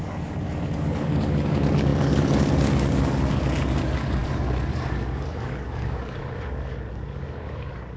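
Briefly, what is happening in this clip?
Two Cessna 195 light planes flying past together, their radial engines and propellers droning.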